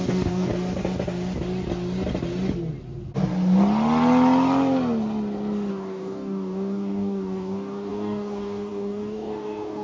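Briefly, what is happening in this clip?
Off-road 4x4 SUV engines revving hard under load in deep mud, the pitch swelling and sagging again and again as the throttle works.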